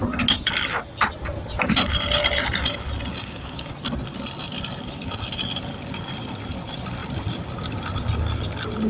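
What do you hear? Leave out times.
Three-jaw lathe chuck being adjusted by hand with its chuck key, the scroll and pinion turning to move the jaws.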